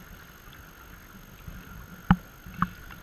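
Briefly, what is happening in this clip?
Muffled water sloshing and lapping against an action camera's waterproof housing, with scattered sharp taps and clicks.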